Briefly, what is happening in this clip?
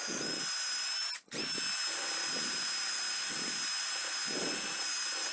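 Cordless drill spinning a small drum attachment, with a steady motor whine and a pulsing rubbing as a block is held against the drum.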